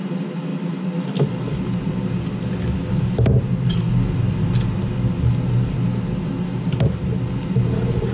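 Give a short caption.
An electric blower fan running with a steady hum.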